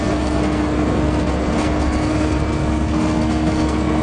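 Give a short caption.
Volvo B7TL double-decker bus cruising, heard from the upper deck: a steady whine from the engine's cooling fan, the vacuum-cleaner-like "hoover" these buses are known for, over the drone of the diesel engine and road noise.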